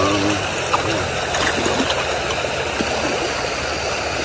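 Shallow stony river running past: a steady rush of flowing water.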